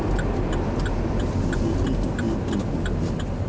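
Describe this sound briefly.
Engine and road noise inside a moving car's cabin.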